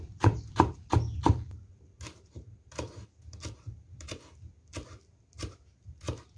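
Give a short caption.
Kitchen knife chopping rolled kale and chard leaves on a wooden cutting board.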